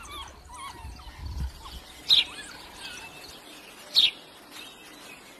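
African wild dogs twittering: scattered high, bird-like chirps, with two short, louder squeaks about two and four seconds in.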